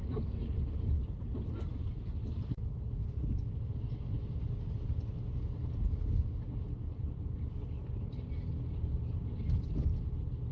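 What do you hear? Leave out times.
Steady low rumble of a highway coach in motion, with engine and road noise heard from inside the passenger cabin.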